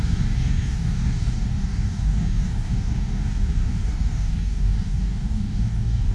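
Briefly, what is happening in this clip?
Steady low rumble of road traffic.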